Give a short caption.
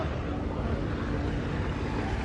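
Outdoor poolside ambience: a steady rushing noise with a low rumble and a faint steady hum.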